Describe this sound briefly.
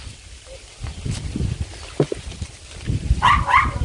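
Cherry-tree branches being reached into and pulled down, with the phone rubbing and bumping in the hand.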